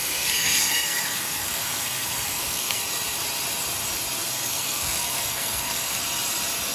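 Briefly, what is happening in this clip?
Sawmill band saw running and cutting through a squared teak block fed past the blade on the log carriage.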